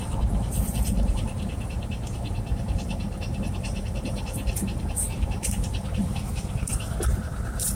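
A dog panting fast and evenly in the heat, faint, over the low rumble of a slowly moving car.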